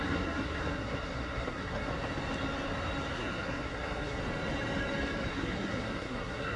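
Amtrak Amfleet II passenger coaches passing close by at speed: the steady rolling noise of steel wheels on rail, even in loudness throughout.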